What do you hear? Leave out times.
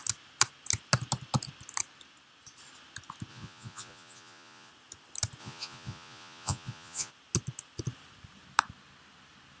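Typing on a computer keyboard. A few separate key presses come first.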